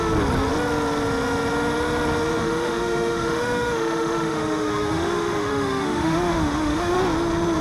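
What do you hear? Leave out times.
Electric motors and propellers of a 230-size FPV mini quadcopter whining steadily, the pitch wavering up and down as the throttle changes.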